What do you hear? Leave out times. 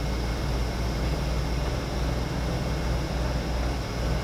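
BMW E36's M52 straight-six engine idling steadily, running smoothly with its VANOS unit freshly rebuilt; an exhaust leak is still to be fixed.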